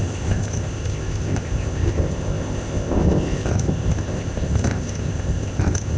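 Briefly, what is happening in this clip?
Jeep engine running at low revs while crawling over a rough off-road trail, with frequent knocks and rattles from the vehicle bouncing over rocks.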